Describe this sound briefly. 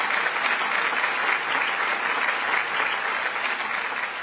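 A large crowd applauding steadily.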